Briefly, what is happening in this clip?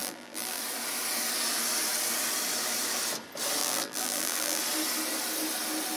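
Roland CJ-500 wide-format inkjet printer running a print job.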